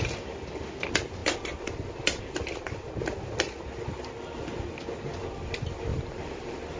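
Hobby side cutters snipping plastic model-kit parts off the runner and trimming the gates: a series of sharp snips at uneven intervals, over a steady background hum.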